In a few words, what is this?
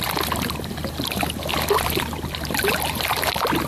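water lapping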